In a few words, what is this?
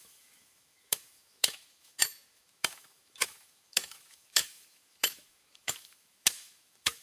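axe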